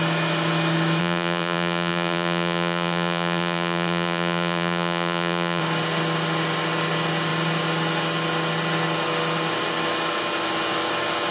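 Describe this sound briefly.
CNC router spindle milling carbon fiber sheet, with a dust-extraction vacuum running at the bit: a steady low hum over an even hiss.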